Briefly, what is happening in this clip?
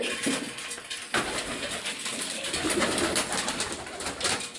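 Many domestic pigeons cooing over one another in a continuous, overlapping warble.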